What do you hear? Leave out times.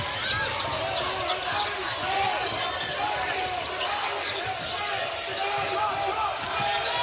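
Basketball game in play on a hardwood court: the ball being dribbled, with many short sneaker squeaks on the floor and arena chatter behind.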